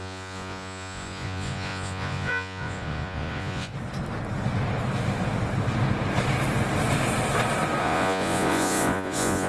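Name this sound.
passenger train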